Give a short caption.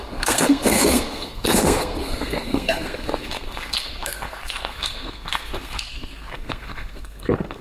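Close-miked eating: chewing and smacking on braised pork belly and wide flat noodles.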